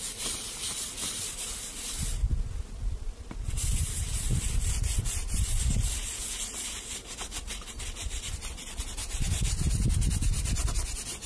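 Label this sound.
leather rubbing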